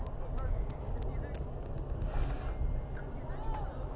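Wind rumbling on the microphone, with faint distant voices of spectators and players and scattered small ticks.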